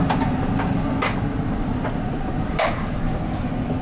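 Steady low rumble of a passenger train car's interior, with two sharp clicks, about a second and a half apart, near the middle.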